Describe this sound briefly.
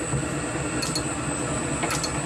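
Small metal lathe running, turning down the outside of a 50 mm brass bar for a model steam engine flywheel: a steady motor and gear whine with cutting noise.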